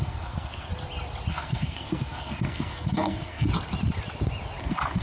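Horse cantering on grass turf, its hooves thudding in a stride rhythm, with a louder, sharper impact about three seconds in as it lands over a small jump.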